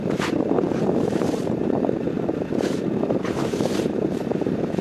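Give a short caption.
A plastering trowel scraping a cement skim coat across a rendered wall in repeated short strokes, over a steady low rush.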